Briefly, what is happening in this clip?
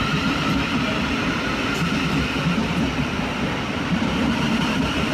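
Electric multiple-unit trains at the platform: a steady whine of electric traction equipment in several held tones over a low rumble of wheels on track.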